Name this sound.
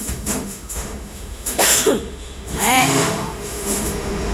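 human voice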